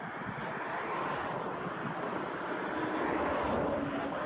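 Jet engines of a Boeing 757-200 airliner rolling out on the runway just after touchdown: a steady, loud rush of engine noise that grows louder over the first three seconds or so, then eases a little.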